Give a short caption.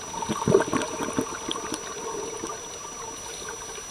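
Scuba breathing heard underwater through open-circuit regulators.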